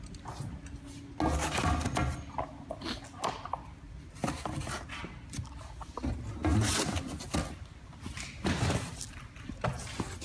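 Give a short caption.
Packing noises from a cardboard box and plastic wrap being handled.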